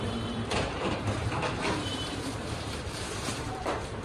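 Plastic wrapping rustling and crinkling as folded cloth is handled, with a few louder crinkles, over a steady background hum.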